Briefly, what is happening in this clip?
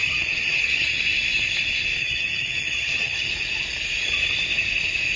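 Steady, high-pitched chorus of night insects trilling continuously.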